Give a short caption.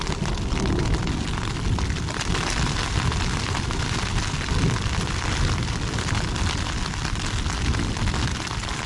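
Heavy rain falling on a nylon tent fly, heard from inside the tent.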